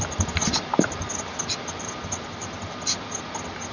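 Lamy Al-Star fountain pen's steel 1.1 mm stub nib scratching across grid paper as words are written: a quiet, irregular run of short pen strokes.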